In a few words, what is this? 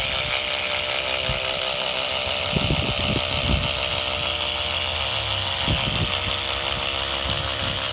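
power tool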